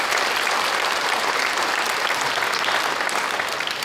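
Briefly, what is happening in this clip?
Audience applauding, many hands clapping together.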